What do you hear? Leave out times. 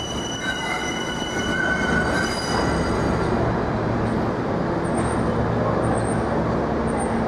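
R160A subway train's wheels squealing as it rolls slowly round a curve into the station.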